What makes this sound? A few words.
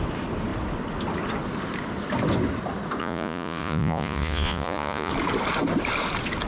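boat hull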